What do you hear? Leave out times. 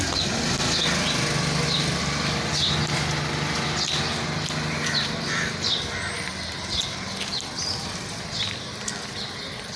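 Outdoor street ambience.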